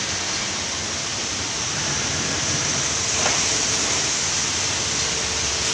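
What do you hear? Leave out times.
Batik screen-printing machine running: a steady mechanical rumble and hiss.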